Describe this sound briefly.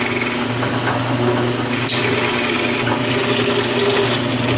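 Benchtop drill press running with a steady motor hum, its bit boring into a hardwood board to hog out the waste of a mortise.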